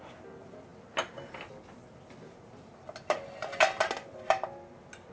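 A metal ladle clinking against an aluminium saucepan: a few sharp metallic clinks, with several in quick succession about three and a half to four and a half seconds in, and a metal pot lid clanking near the end.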